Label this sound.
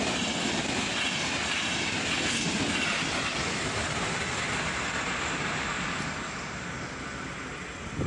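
train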